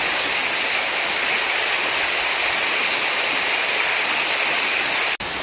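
Steady, even outdoor background hiss with no footsteps or other distinct events, broken by two split-second dropouts at edit cuts, just after the start and near the end.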